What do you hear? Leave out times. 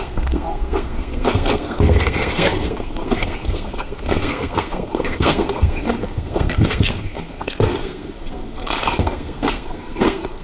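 Close-up mouth sounds of someone chewing crispy fried chicken and rice, with wet smacks and crunches.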